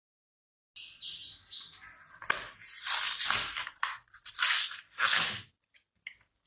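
Plastic food packaging being torn open and crinkled in several short bursts, with a couple of sharp clicks.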